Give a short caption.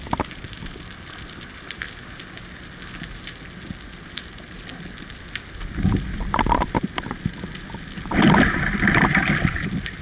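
Muffled underwater sound through a GoPro's waterproof housing, with scattered faint clicks and knocks.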